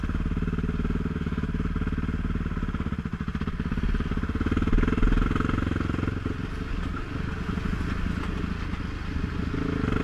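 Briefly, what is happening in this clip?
ATV engine running at varying throttle while riding a rough, leaf-covered trail, with rattles and bumps from the ride. A sharp knock comes late on.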